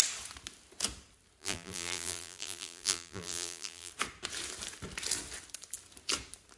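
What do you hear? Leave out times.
Clear pink slime packed with foam beads and glitter being squished, stretched and folded by hand: irregular bursts of crackling and squelching, with two short quiet pauses.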